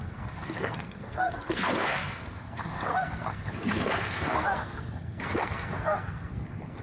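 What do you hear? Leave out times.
Small waves lapping and splashing irregularly against the shore, with short, repeated calls of a water bird throughout.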